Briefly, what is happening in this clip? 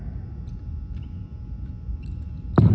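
Sharp thuds of a drill rifle and boots striking a hardwood gym floor during armed drill movements, about seven in all, some in quick pairs, each echoing through the large hall.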